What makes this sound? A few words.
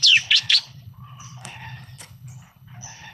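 prinia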